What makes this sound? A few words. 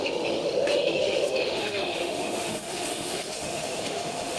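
wok frying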